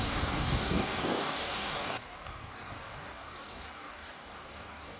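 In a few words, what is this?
steam locomotive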